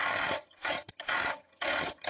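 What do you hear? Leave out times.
A steel chisel cutting through a wooden board by hand in a series of short, irregular scraping strokes.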